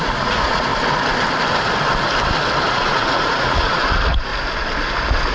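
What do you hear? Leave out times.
A shallow rocky stream rushing and splashing over boulders in small cascades, a steady rush of water. The rush steps up or down in level suddenly a few times.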